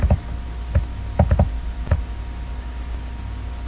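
A handful of short clicks and taps at the computer as the web page is scrolled down: a quick cluster at the start, then a few single clicks over the next two seconds, over a steady low hum.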